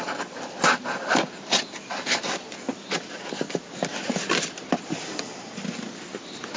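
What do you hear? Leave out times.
Corrugated cardboard and a cardboard tube being handled and worked by hand: scattered rubbing, scraping and clicking.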